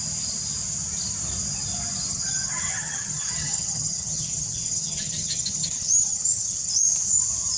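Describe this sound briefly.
Steady high-pitched drone of insects.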